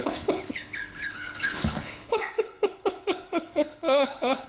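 A person laughing hard in quick repeated bursts, about four or five a second, with a brief lull holding a high wavering note about one and a half seconds in.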